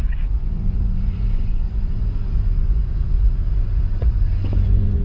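Jeep engine running steadily with a strong low rumble as it is driven along the trail; its note drops near the end.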